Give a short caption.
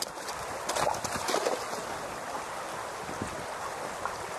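Shallow creek babbling steadily over stones.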